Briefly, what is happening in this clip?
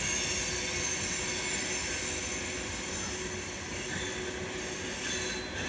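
Loaded coal train's hopper cars rolling steadily past, with a continuous rumble of wheels on rail and high-pitched wheel squeal coming and going.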